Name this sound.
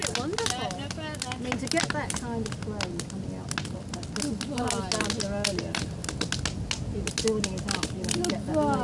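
people talking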